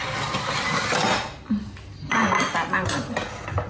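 Metal spatula scraping and clinking in a wok of fried rice, with cookware and dishes clattering; a few sharp clanks, the loudest a little over two seconds in, then lighter clinks.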